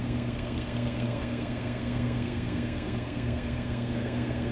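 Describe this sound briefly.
Steady low hum of running kitchen machinery.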